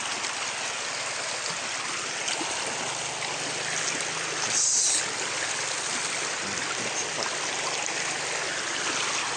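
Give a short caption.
Shallow stream flowing over rocks, a steady rushing burble of water.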